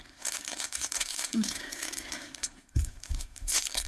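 A snack packet of flavoured crickets being torn open and crinkled by hand: a run of sharp, irregular crackles.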